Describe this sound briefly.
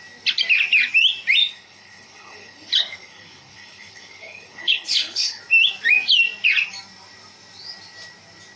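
Cucak ijo (green leafbird) singing in loud bursts of rapid, varied chirps and whistled notes.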